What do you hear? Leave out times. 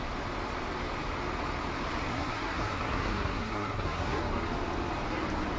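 Diesel engine of a stopped tour coach idling, with a steady low hum over general street traffic noise.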